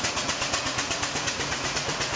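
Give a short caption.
Steam crane engine working up a hill.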